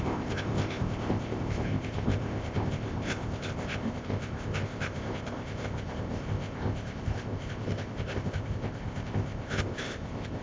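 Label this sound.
rubbing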